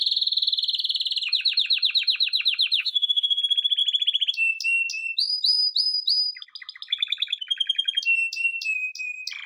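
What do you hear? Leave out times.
Male canary singing long phrases of high-pitched, rapid trills and rolls, switching between different repeated notes.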